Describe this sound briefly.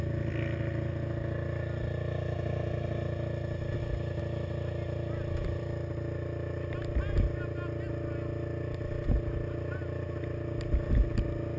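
Honda TRX450R quad's single-cylinder four-stroke engine idling steadily.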